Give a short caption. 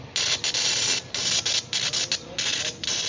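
Electric arc welding on a steel roof truss: the arc's crackling hiss, coming in short stretches that break off and restart many times as the welder strikes and stops the arc.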